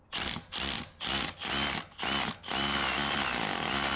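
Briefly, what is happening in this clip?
Power drill run in several short bursts.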